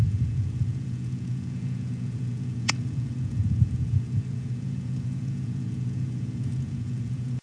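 Steady low electrical hum with faint background hiss, and a single sharp click about two and a half seconds in. The sound cuts off suddenly just before the end.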